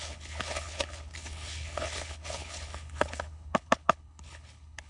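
Damp carp groundbait, soaked with banana dip, being stirred and rubbed by hand: a soft gritty rustle. Then a few sharp knocks, three to four seconds in.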